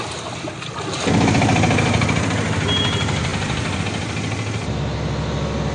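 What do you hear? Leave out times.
Floodwater trickling.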